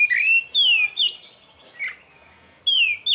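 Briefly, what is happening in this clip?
Oriental magpie-robin singing loud bursts of clear whistled phrases: sliding sweeps and quick trills, in four runs with short pauses between them.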